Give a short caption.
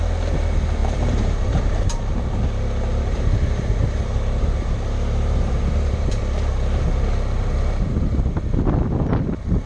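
Wind rushing over a helmet-mounted camera on a BMW motorcycle riding at road speed.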